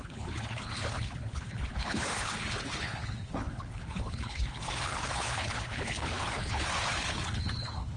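Small waves lapping and washing over the pebbles at the water's edge, swelling and fading every two or three seconds, over a steady low rumble.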